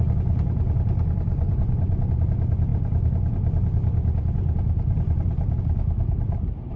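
2011 Nissan Rogue's four-cylinder engine idling very roughly, heard from inside the cabin, with an uneven, stumbling beat. It is the sound of a random-cylinder misfire (code P0300), which the owner puts down to worn ignition coil packs and spark plugs.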